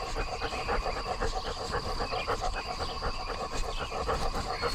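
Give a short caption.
A dog panting steadily and continuously.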